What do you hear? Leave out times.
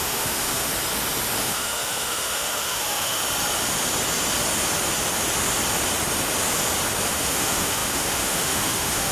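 Power grinder running steadily against the steel striking surface of a farrier's fuller, grinding off the chipped edges and shaping the face into a dome.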